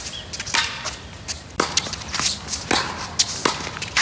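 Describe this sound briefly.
Tennis rally on a hard court.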